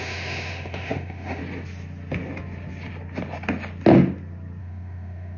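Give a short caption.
Large cardboard gift box being slid and handled on a desk, a rubbing hiss and a few light taps.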